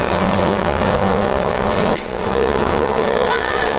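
Background ballpark ambience: people talking indistinctly over a steady low hum, with a brief dip in the sound about two seconds in.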